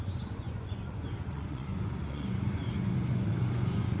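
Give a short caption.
Yamaha R3's 321 cc parallel-twin engine as the motorcycle is ridden along the street.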